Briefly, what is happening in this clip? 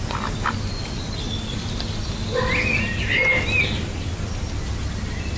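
Intermittent bird chirps and calls, with short clicks of a female mallard's bill pecking at the ground and dabbling in a water dish close to the microphone.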